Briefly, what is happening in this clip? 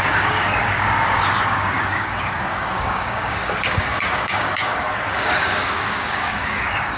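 Crickets chirring steadily in the background.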